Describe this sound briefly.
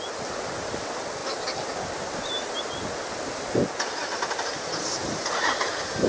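Outdoor ambience of wind and wind noise on the microphone, with scattered short knocks and a few faint high chirps.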